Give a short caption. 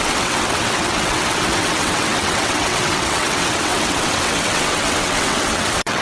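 Muddy floodwater rushing down a city street in a torrent, a loud steady rush of water that does not let up.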